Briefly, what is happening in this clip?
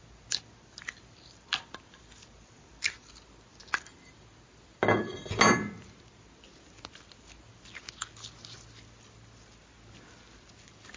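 Glossy slime being peeled and stretched off a plastic mold by hand.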